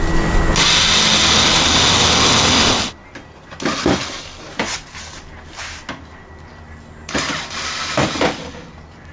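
Cheap cordless electric screwdriver whirring for about three and a half seconds as it turns a screw-centred plastic panel clip, then stopping. A few light plastic clicks follow.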